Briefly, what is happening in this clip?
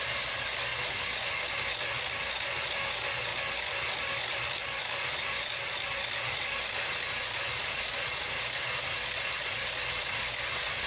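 Power hacksaw running steadily, its blade stroking back and forth through a round metal rod to cut it to length.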